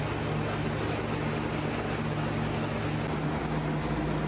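A loud, steady rushing noise with a low hum underneath, unchanging throughout, like a running machine or appliance.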